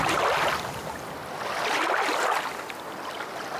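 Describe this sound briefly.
Sea waves washing onto the shore: three swells of rushing water, each rising and falling away, with quieter wash between them.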